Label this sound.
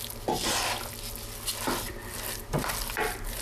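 stirring spoon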